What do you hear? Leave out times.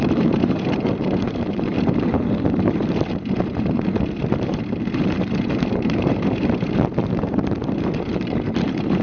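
Mountain bike descending a loose gravel trail, heard through a handlebar-mounted camera: steady rumble of the tyres over the stones and rattle of the bike, with many small knocks and wind on the microphone.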